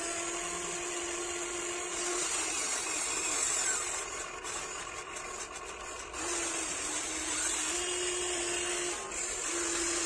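Small electric motors and gearboxes of a Huina 1594 remote-control excavator whining while it digs. The whine starts and stops several times in runs of a second or two, sliding in pitch as each motor spins up or down.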